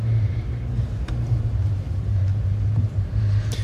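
Steady low rumble and hum of a large hall's background noise through the stage microphone and PA, with a couple of faint clicks.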